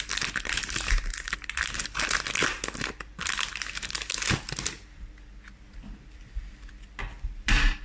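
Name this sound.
booster pack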